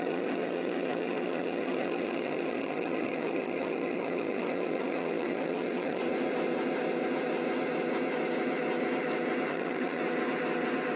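Onboard sound system of a Lionel O gauge SD60M model locomotive playing a steady diesel engine sound with a regular pulse, as the model runs along its track.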